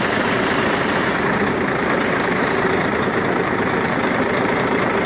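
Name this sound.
crane truck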